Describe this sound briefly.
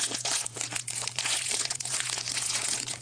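Silvery foil wrapper of a 2015-16 Upper Deck Trilogy hockey card pack being torn open and crinkled by gloved hands.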